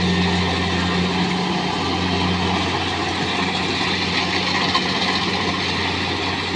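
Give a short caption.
Kubota DC-70G rice combine harvester working through standing rice.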